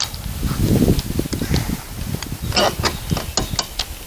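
A spincast fishing reel being cranked to retrieve line, giving faint, irregular clicks over a low rumble of handling on the microphone.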